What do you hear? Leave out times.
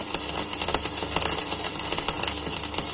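Stick (shielded metal arc) welding: the electrode's arc crackling and sizzling steadily as the bead is laid.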